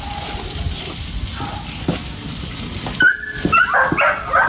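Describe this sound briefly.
A small dog barking and yipping in three bouts of short, quick calls, over the steady sizzle of chili spice paste frying in oil in a wok.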